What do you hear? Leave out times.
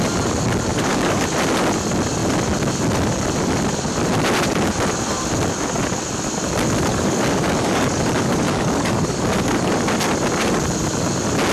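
Loud, steady wind buffeting the microphone of a camera on a moving motorcycle.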